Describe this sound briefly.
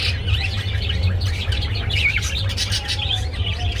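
Budgerigars chattering: a continuous fast warble of chirps and squawks, the courtship chatter of a pair at mating time. A steady low hum runs underneath.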